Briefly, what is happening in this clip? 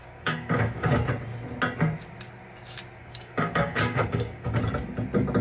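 Scattered knocks, clanks and clinks of hand tools working the wooden handle on an old crosscut saw, over a steady electrical hum.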